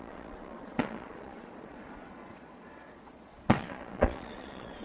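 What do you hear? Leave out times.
Aerial fireworks shells bursting.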